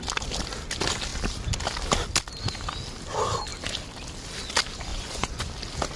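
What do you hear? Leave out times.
Hands digging through wet mud: irregular squelches, slaps and small sharp clicks.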